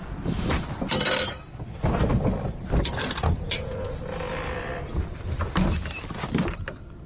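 A string of knocks and clattering, including a rattle of aluminium cans and plastic bottles, as a ute's tonneau cover is lifted over a tray heaped with them, over a low rumble.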